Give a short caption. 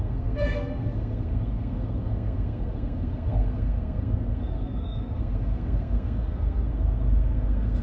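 Steady low background rumble.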